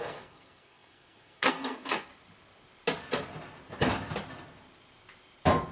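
Dry rice rustling briefly as it is scooped from a plastic storage tub, then a series of sharp plastic clacks and knocks as the tub and its lid are handled and shut, with one heavier knock near the end.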